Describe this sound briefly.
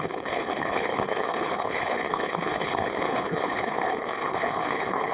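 Harbor Freight Easy-Flux 125 flux-core wire welder's arc crackling steadily through one long, unbroken bead, joining a stainless V-band flange to aluminized steel exhaust pipe.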